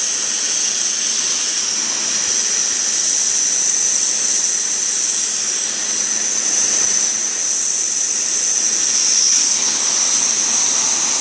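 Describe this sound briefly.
Karcher K2 pressure washer with a wet sandblasting nozzle spraying its jet onto a painted alloy wheel rim to strip the paint: a steady, high-pitched hiss that does not let up.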